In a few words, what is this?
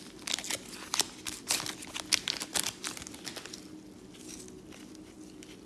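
card pack wrapper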